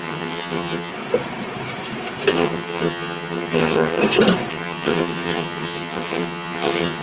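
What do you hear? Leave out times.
Wooden spatula stirring okra and onions frying in a metal pot, with frequent irregular scrapes and knocks against the pot over a steady low hum.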